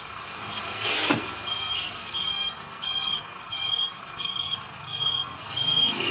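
Dump truck's reversing-style warning beeper, starting about one and a half seconds in and then beeping steadily, about one and a half short beeps a second. Just before the beeping starts there is a brief, loud sound that falls in pitch.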